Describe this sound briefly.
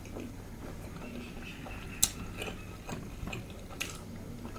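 A person chewing food close to the microphone, with scattered sharp clicks and knocks against steel bowls and a steel plate.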